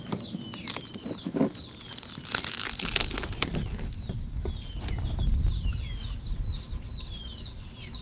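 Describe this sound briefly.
Chickens: repeated short high peeping and clucking.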